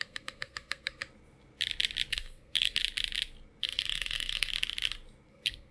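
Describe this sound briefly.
Mechanical keyboard keystrokes on a Frog TKL with lubed Creampaca switches (Cream stems in JWK housings) and GMK ABS keycaps on an aluminium plate.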